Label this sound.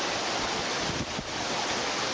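floodwater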